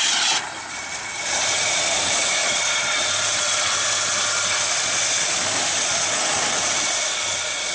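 1972 Mercury Cougar's 351 cubic-inch V8 idling with the hood open, heard close up as a steady, even rushing noise with only a weak low hum; it dips briefly about a second in.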